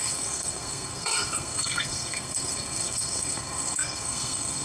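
Water poured from a small steel bowl into flour in a steel pan, in a few short splashes and clinks of steel, the loudest about a second in.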